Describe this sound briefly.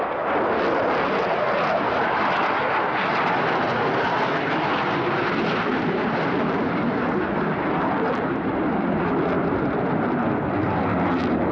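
Jet noise from Blue Angels F/A-18 Super Hornets in flight: a loud, steady rush of turbofan engines that holds for the whole stretch.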